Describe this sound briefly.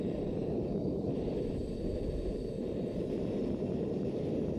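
Homemade propane forge burner, built from pipe fittings, running steadily into a fire-brick forge: a loud, even rush of gas flame.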